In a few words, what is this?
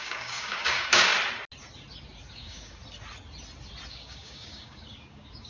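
plastic bag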